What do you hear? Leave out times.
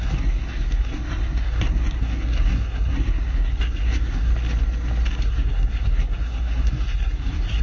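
Jeepster cruising on a highway, heard from a hood-mounted camera: steady engine and road noise under heavy low wind rumble and buffeting on the microphone.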